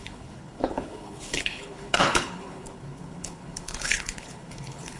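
Eggs being cracked and their shells broken open over a glass bowl: several sharp taps and cracks of shell, the loudest about two seconds in.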